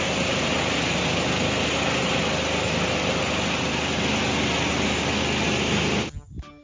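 Water tanker truck's engine running steadily, a loud, dense rumble with a noisy hiss over it, which cuts off abruptly about five and a half seconds in.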